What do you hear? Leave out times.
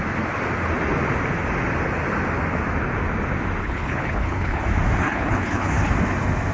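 Storm wind buffeting the microphone in a flickering low rumble, over a steady wash of surf at the seashore.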